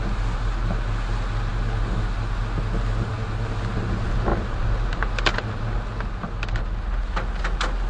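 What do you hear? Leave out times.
Car driving on a wet road in the rain: a steady low rumble of engine and tyres.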